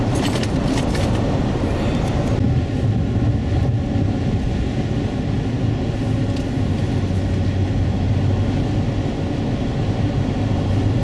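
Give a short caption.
Cabin noise of a 2003 Acura MDX cruising on a highway: a steady low drone of road and engine noise, with a couple of brief clicks.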